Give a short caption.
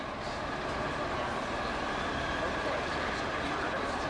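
Steady city street background noise: the hum of traffic with faint voices mixed in.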